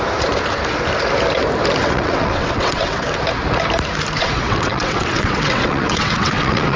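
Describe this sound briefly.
Bicycle being ridden on a paved path.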